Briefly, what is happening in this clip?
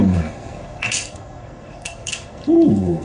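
Snow crab leg shells being cracked and pulled apart by hand: a run of sharp cracks and snaps.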